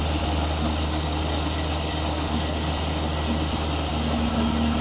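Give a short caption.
Baker Products Model 3665D band sawmill running steadily as its band blade cuts lengthwise through a long cedar log.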